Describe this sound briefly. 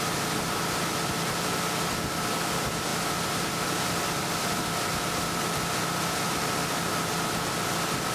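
Tow boat's engine running steadily at speed, a constant hum, over the rush of the boat's wake and wind on the microphone.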